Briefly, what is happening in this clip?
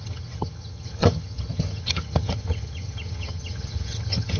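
Chopping into wood.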